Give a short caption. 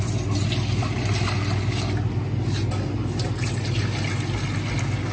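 Water being poured from a steel vessel into a steel bowl of curd, trickling and splashing as the mix is thinned into lassi, over a steady low hum from a running air cooler.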